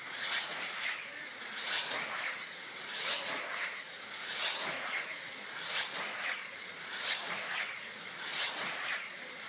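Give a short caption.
Battery-powered 80 mm electric ducted-fan tether car running flat out around the circle.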